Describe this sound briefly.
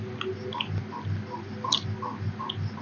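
Hands mixing rice and curry on metal plates.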